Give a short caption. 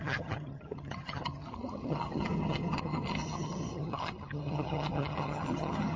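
A diver breathing through an underwater regulator.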